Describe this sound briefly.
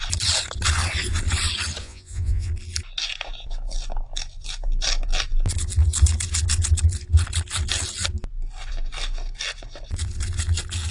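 Close-miked paper crafting: sheets of patterned paper and torn white paper being handled, rubbed and pressed flat, with an adhesive tape runner drawn across the paper.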